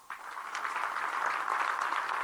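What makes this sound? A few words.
applause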